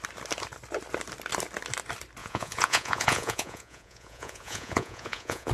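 Red plastic bubble mailer being torn open and handled, with irregular crinkling and crackling of the plastic and a brief quieter pause a little past halfway.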